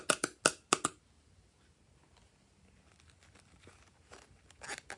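Metal spatula scraping pressed eyeshadow out of the pans of a plastic palette: about six quick, sharp scrapes in the first second. A softer run of rustling follows near the end.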